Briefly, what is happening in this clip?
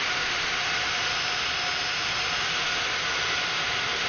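Gulfstream G650ER's Rolls-Royce BR725 turbofan engines running at taxi power: a steady jet whine and hiss with several steady high tones.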